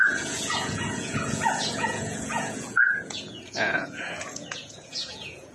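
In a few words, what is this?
car alarm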